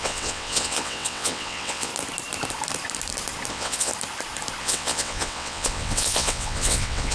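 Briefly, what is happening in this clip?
Wood campfire crackling with irregular sharp pops, over handling sounds of seasoning and pressing raw meat on a wooden board.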